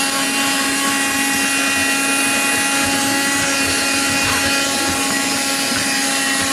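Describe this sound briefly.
Black & Decker Dustbuster handheld vacuum switched on.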